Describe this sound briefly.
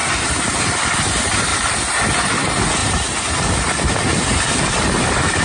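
Skis hissing and scraping steadily over hard-packed groomed snow, two skiers close together, growing louder and softer by turns.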